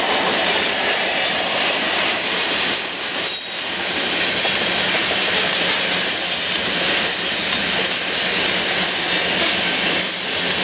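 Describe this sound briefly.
Covered hopper cars of a long freight train rolling past close by: loud, steady noise of steel wheels running on the rails.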